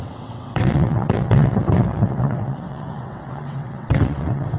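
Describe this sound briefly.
Aerial firework shells bursting.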